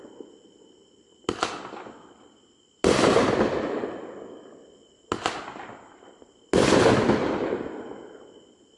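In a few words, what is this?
fireworks cake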